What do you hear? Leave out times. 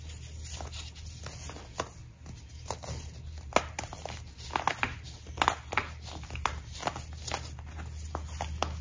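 Hands squeezing and crumbling dyed baking soda: irregular soft crunches and crackles.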